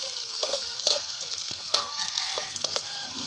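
Sliced shallots and ginger sizzling in hot oil in an aluminium wok, with a slotted metal spatula scraping and knocking against the pan several times as they are stirred.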